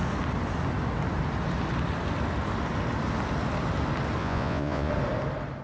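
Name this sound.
rain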